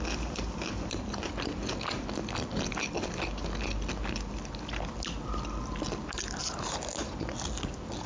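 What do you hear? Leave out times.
Close-miked chewing and crunching of crisp nori seaweed with a soft filling: irregular crackly crunches.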